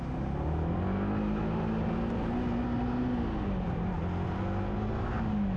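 Yamaha R15M sport bike's single-cylinder engine accelerating under way: its note climbs for a few seconds, dips about three and a half seconds in, climbs again and falls away near the end.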